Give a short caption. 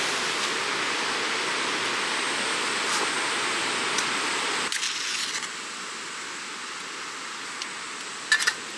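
Fast-flowing mountain stream, a loud, steady rush of white water over rocks.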